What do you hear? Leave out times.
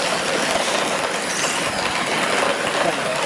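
Radio-controlled monster trucks driving and tumbling on a muddy dirt track, their motors whining in short bursts, under a steady murmur of indistinct voices.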